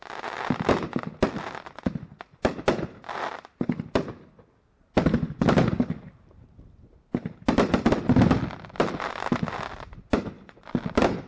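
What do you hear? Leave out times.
Aerial fireworks going off overhead.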